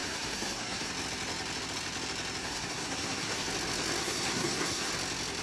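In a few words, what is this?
scooter engine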